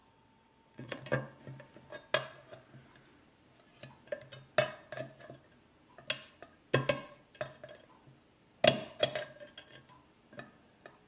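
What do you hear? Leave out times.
Pliers working the wire hanger of a cowbell's clacker: irregular metallic clicks and clinks of tool on wire and on the bell's metal shell, coming in clusters.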